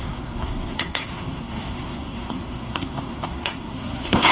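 Copper bopper knocking against the edge of a cherty mudstone piece: light clicks about a second in and again near three and a half seconds, then the loudest sharp crack a little after four seconds, with a smaller click just after it.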